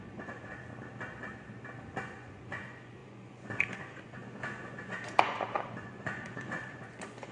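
Small kitchen handling sounds as sauce bottles and a ceramic bowl are handled: scattered soft clicks and taps, a short high ping near the middle, and one sharp clink a little past halfway, over a faint steady hum.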